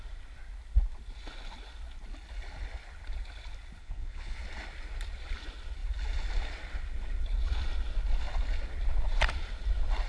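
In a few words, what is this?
kayak paddle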